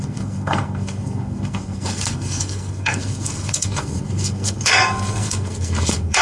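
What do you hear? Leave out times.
Socket wrench working a 10 mm bolt on a steering rack bushing's metal strap.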